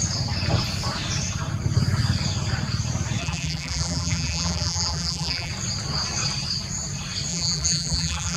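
Insects chirring steadily in a high, even band, over a low background rumble; a single sharp click just before the end.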